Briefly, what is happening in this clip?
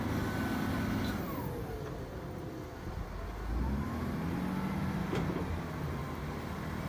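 Wheel loader's diesel engine running and revving as it works, with a whine that slides down and back up in pitch as the revs change.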